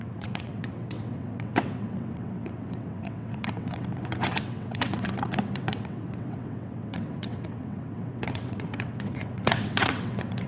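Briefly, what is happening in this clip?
Foil-lined plastic snack pouch crinkling and crackling as it is handled, squeezed and torn open, in irregular bursts of sharp crackles over a low steady hum.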